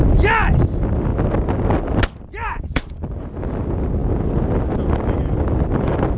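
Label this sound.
shotgun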